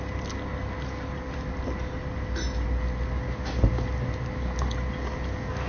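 A person eating with a spoon and fork from a bowl: quiet chewing, with a sharp click of utensil against the bowl about three and a half seconds in, over a faint steady electrical hum.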